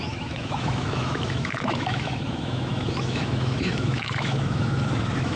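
Wooden oars of a small rowboat stroking through canal water, a splash and swirl twice, about two and a half seconds apart, over a steady low hum.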